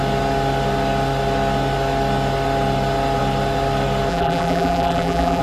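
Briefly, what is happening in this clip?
Nespresso Vertuo Next coffee machine brewing: a steady mechanical hum from the motor spinning the capsule and the pump, as coffee dispenses into the cup.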